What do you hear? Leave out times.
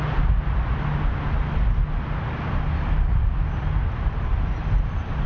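A golf driver striking the ball off the tee.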